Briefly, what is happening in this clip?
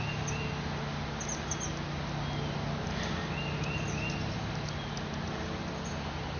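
Birds chirping over a steady low machine hum.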